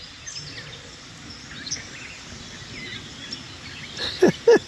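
Steady outdoor background noise with scattered faint bird chirps. Near the end, four short, loud sounds, each sliding sharply down in pitch, of unclear source.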